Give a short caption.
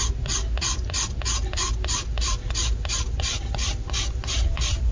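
A 400-grit sanding stick rubbed back and forth over a plastic model-kit part, sanding a gate nub down flush.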